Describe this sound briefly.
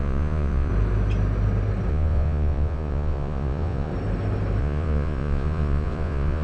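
Boat engine running steadily with a low hum, heard from inside the cabin, under the rushing noise of rough sea and wind against the hull.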